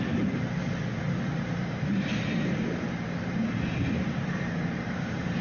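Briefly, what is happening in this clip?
A steady low mechanical hum in the enclosure.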